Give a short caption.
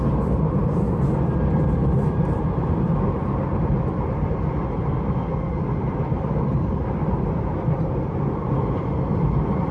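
Interior of a Kawasaki–Nippon Sharyo C751B metro train running at speed: a steady rumble of steel wheels on rail, with a faint whine from its Fuji Electric IGBT-VVVF traction drive.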